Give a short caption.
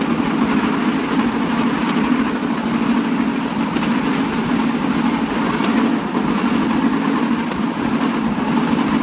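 Bamboo train (norry) rolling along the rails, its small engine running with a steady drone.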